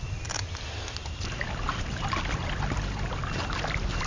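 Small waves lapping and splashing at the water's edge, with a steady low rumble of wind on the microphone and a single sharp click about half a second in.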